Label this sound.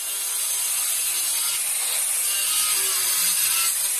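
tile saw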